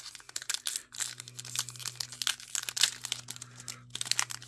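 Plastic wrapper of a trading-card pack crinkling and tearing as it is pulled open by hand: a quick, irregular run of crackles, over a steady low hum.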